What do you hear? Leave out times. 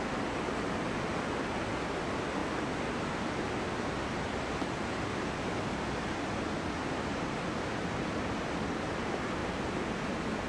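A waterfall rushing steadily: an even, unbroken wash of noise.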